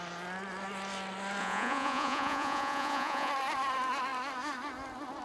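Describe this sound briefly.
Modified 29.5 cc Zenoah two-stroke engine of a radio-controlled gas speedboat running at speed.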